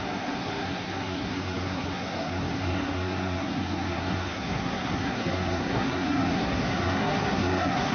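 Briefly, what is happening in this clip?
Electric Class 390 Pendolino train pulling away from the platform.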